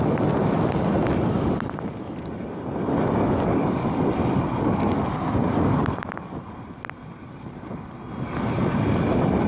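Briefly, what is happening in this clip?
Wind buffeting the microphone and tyre rumble from an electric mountain bike ridden fast on a paved road. The noise swells and fades in three waves, with scattered sharp clicks and rattles.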